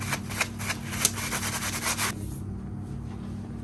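A comb rubbed quickly back and forth with a tissue dusted in talcum powder, about five strokes a second, stopping a little over two seconds in. The powder is wiping the oily buildup off the comb.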